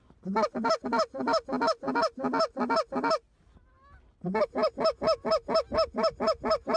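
Canada goose call blown by a hunter in rapid, evenly spaced clucks, about four a second, in two runs broken by a pause of about a second in the middle. Each note is a short honk-like cluck, calling an approaching flock of Canada geese in to the decoys.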